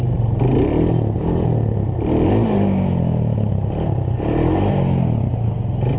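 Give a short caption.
Suzuki Z400 quad's single-cylinder four-stroke engine running steadily under throttle while the quad is held up on its rear wheels in a wheelie.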